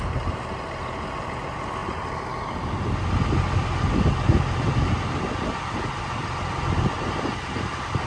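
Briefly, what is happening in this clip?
Diesel semi truck engine running, a steady low rumble that swells and eases.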